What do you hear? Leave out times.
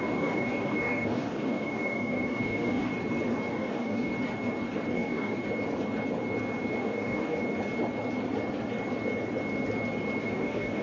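Fish-farm tank pumps and aeration running: a steady mechanical hum and rush of water, with a constant high-pitched whine over it.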